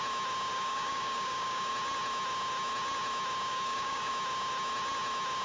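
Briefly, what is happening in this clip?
A man's scream, time-stretched into one unbroken, unchanging high-pitched 'aaaa' tone with a hissy edge and no breath or break.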